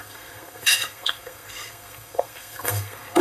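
A metal spoon clinking against dishes: one sharp, ringing clink about half a second in, then a few softer clinks and knocks near the end.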